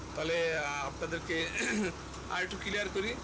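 A man talking over the steady low hum of a double-decker bus engine idling.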